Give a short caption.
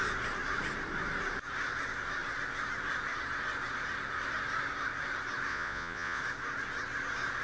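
A huge flock of crows cawing continuously overhead, so many birds at once that the calls blend into one dense, unbroken chorus.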